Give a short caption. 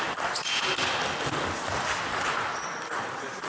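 Table tennis rallies: the ball clicking off bats and table in quick, irregular strikes, with a few louder hits, from several games going on at once.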